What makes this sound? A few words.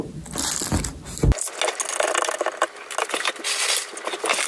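plastic cup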